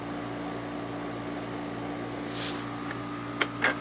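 Steady low hum and hiss, then two sharp clicks close together near the end as the lid of a portable DVD player is unlatched and opened.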